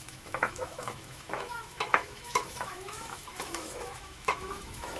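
Whole garlic cloves frying in hot olive oil, stirred with a wooden spatula. The spatula knocks and scrapes against the pan in irregular sharp clicks over a low steady sizzle.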